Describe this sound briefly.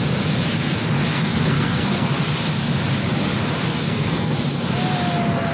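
Marine One, a Sikorsky VH-3D Sea King helicopter, running steadily on the ground with its turbine engines on: a loud, even mechanical noise with a thin high whine running through it.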